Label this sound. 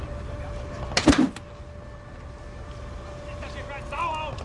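car engine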